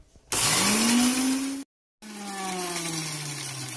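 Electric mixer grinder (mixie) motor switched on: its whine rises in pitch as it spins up and runs loud for about a second. After a short gap of dead silence it is heard winding down, the pitch falling steadily as the motor coasts to a stop.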